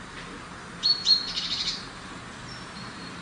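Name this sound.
blue tit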